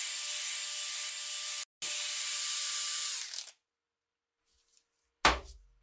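A DeWalt cordless drill with a step drill bit runs steadily with a motor whine as the bit works against a steel cleaver blade. The sound cuts out abruptly for a moment about one and a half seconds in, runs again, then winds down and stops. Near the end comes a single sharp knock as the drill is set down on a wooden tabletop.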